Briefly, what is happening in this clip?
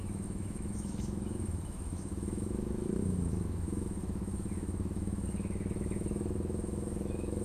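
A motor engine running steadily with a low hum.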